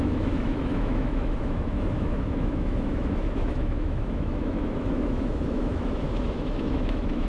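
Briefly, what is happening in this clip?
Wind buffeting the camera microphone and bicycle tyres rumbling over a gravel road on a downhill run, a steady loud rush.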